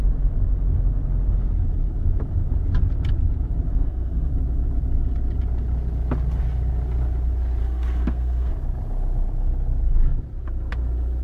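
Car engine and road rumble heard from inside the cabin as the car drives slowly, with a few light ticks and rattles. About nine and a half seconds in there is a brief louder bump, and after it the rumble settles lower and steadier as the car pulls in under a carport.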